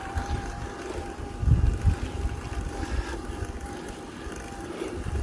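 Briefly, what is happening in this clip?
Bicycle ride uphill.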